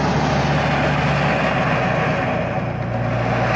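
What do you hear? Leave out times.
Gafner Duo manure spreader running while spreading manure.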